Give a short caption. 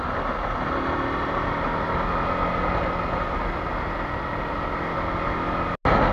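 Kawasaki Versys-X 300's parallel-twin engine running steadily on a dirt and gravel road, under a rush of wind and tyre noise.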